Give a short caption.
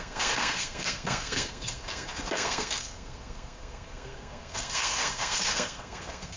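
Hands opening a sealed box of hockey trading cards: crinkling plastic wrap and rustling cardboard and card packs in irregular bursts.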